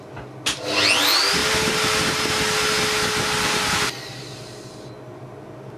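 Kress router-motor spindle switched on with a click, spinning up with a rising whine to a loud steady high-pitched whine. The loud sound cuts off suddenly about four seconds in, leaving a faint falling tone.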